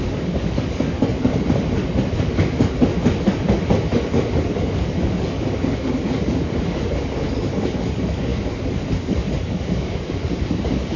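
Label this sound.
freight train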